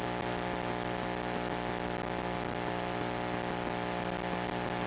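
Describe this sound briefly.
Steady electrical buzz with many even overtones over a bed of hiss.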